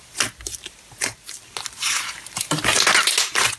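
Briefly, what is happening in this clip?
Slime being squeezed and stretched by hand, making a dense run of small crackles and pops.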